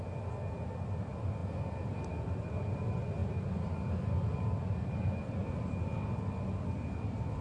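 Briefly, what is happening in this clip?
Tu-154M's three Soloviev D-30KU-154 turbofans running at taxi power.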